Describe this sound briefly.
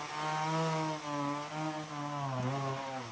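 Trials motorcycle engine popping unevenly at low revs.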